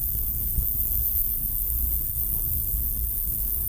Tempelhofer Feld, Berlin, Deutschland - intense crickets in high grass
hot summer morning at former Tempelhof airfield, intense cricket sounds in the high grass, microphone close to the ground. deep drones are audible too.
(Sony PCM D50, DPA4060)